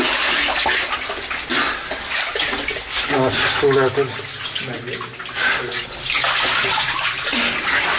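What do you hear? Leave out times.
Muddy water sloshing and splashing in a small cave sump pool as a caver wades and dives through it. The sound starts faint.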